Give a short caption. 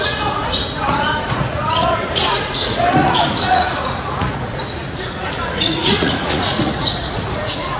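Gym sounds of a basketball game in play: crowd voices in the bleachers with a basketball bouncing on the hardwood floor.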